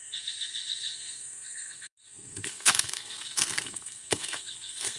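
Steady high insect chorus of a tropical swamp forest, with a pulsing chirp under it for the first two seconds. The sound cuts out briefly about two seconds in and returns with a run of rustles and knocks, the loudest about three seconds in.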